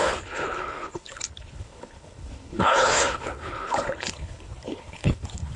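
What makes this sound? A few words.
water splashing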